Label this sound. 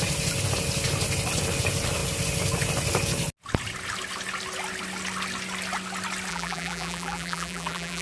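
running water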